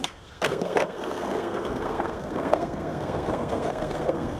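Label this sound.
skateboard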